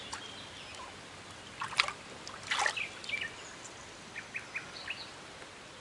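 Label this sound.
fish splashing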